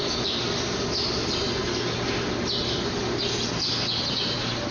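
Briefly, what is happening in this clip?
Small birds chirping over and over, short high chirps, over a steady machine hum.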